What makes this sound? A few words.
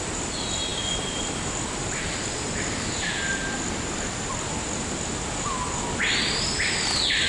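harpy eagle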